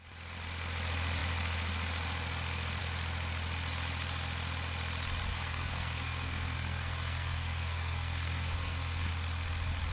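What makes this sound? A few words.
tractor engine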